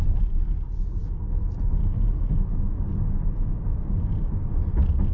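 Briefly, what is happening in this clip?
Steady low road and tyre rumble inside the cabin of a 2023 Volkswagen ID. Buzz Cargo, a battery-electric van, driving at about 30 to 50 km/h on city streets, with no engine note.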